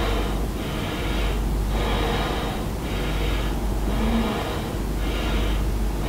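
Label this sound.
breathing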